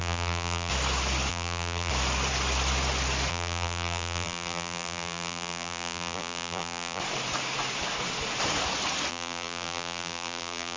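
Steady rush of a waterfall's water, with three short sharp clicks about halfway through.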